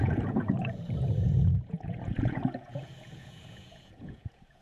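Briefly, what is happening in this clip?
Scuba diver breathing through a regulator underwater.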